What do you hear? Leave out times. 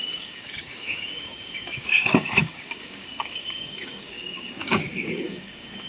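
Steady high chirring of insects, with scattered knocks and scrapes as a cut forked branch is set against a tree trunk as a ladder.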